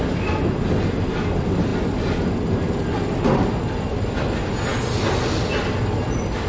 Slow Moving 1-Train Part 2 (interior ambiance)
The sound from inside a 1-train subway car, as it slowly moves through the tunnels between Chambers and Rector (heading southerly) in Lower Manhattan.
*If an MTA announcement is included in this recording, rights to use the announcement portion of this audio may need to be obtained from the MTA and clearance from the individual making the announcement.
west-side, NYC, metro, 1-train, announcement, Spanish-announcement, subway, ambiance, transit, railway-station, station, platform, departing